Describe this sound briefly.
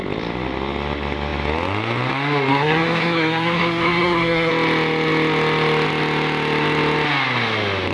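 Echo (Kioritz) 235 brush cutter's small 23cc two-stroke engine running as a test: it idles, is revved to high speed and held there, drops briefly and is revved again.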